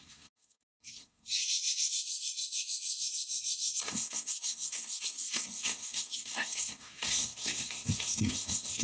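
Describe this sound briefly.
Steel knife blade being hand-sanded with P120 sandpaper.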